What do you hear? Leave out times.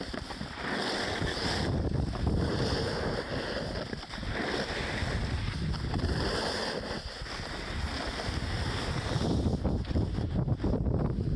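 Wind buffeting an action camera's microphone, mixed with the hiss and scrape of a ride over packed snow as the wearer slides downhill.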